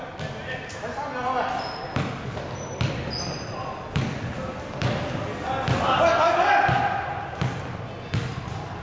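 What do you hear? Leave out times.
A basketball being dribbled and bouncing on a wooden indoor court during a game, with players' voices calling out in a large hall.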